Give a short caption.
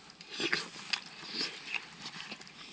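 A person chewing short rib meat and rice: irregular sharp clicks and smacks of the mouth, with a few louder bursts scattered through.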